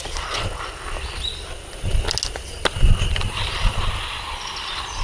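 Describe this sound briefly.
Handling noise from a baitcasting rod and reel being worked: low rumbling.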